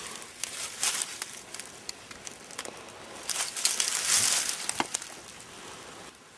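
Dry leaves and twigs rustling and crackling as hands gather and rearrange them into a kindling pile, with a few louder crunches.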